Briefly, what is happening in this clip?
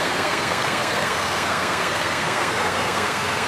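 A waterfall: the steady, even rush of falling water, with no change in level.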